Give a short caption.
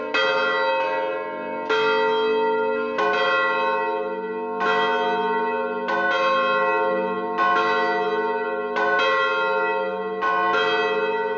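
Three swinging church bells of 900, 500 and 350 kg, tuned f', A-sharp' and c'' and cast by the Huta Małapanew foundry in Ozimek, ringing together.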